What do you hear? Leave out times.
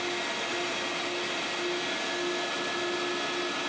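Vutek flatbed UV-curable inkjet printer running as it prints onto a rigid sign board: a loud, steady machine whir with an evenly pulsing hum under it.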